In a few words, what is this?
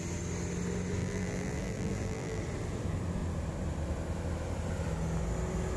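truck engine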